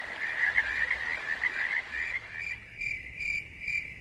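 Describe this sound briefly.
A chorus of frogs calling: many overlapping croaks in a dense, fast pulsing, with one regular train of calls standing out for much of the time and a faint low hum beneath it in stretches.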